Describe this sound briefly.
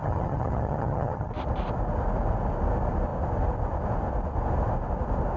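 Steady rushing in-flight noise of a KC-135 tanker heard from inside the aircraft.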